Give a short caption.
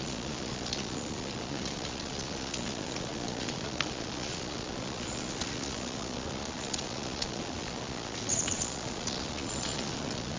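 Forest ambience: a steady low rush of background noise with irregular small ticks and taps scattered through it, and a few faint high chirps.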